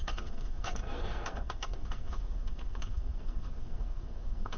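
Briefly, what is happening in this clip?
Light, irregular clicks and taps of small plastic model parts being handled and pressed into place by hand.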